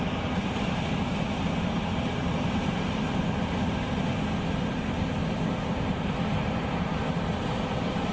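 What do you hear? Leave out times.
A John Deere S660 combine harvesting soybeans, its engine and threshing machinery running in a steady drone.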